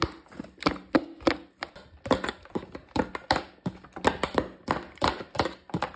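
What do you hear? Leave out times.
Wet lemon pulp being handled and packed into a plastic water bottle. A few scattered squelches and knocks come first.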